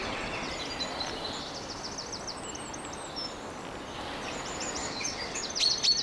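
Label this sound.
bird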